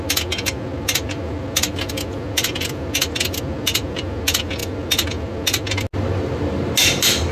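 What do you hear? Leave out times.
Ratchet head of a torque wrench clicking as it tightens the main-cap stud nuts in stages.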